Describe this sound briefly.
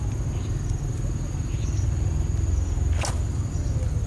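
Outdoor background at the water's edge.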